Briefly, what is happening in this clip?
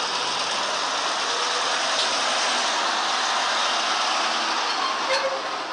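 Diesel engine of a Nissan Diesel fuel tanker truck running as the truck turns past close by.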